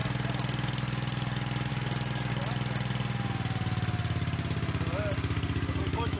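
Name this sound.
engine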